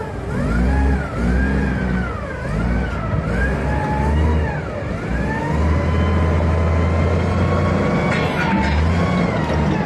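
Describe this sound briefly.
Diesel engine of a 2014 Lonking 7-ton forklift running under throttle as the machine drives and manoeuvres. The engine speed holds high for stretches.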